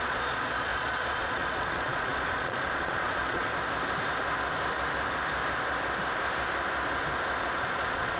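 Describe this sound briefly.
JR West KiHa 40-series diesel railcar idling at a standstill, its engine running with a steady, unchanging drone.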